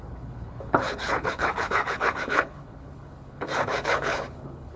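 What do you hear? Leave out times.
Hand sanding a thin wooden strip with a sheet of sandpaper: three runs of quick back-and-forth scratchy strokes.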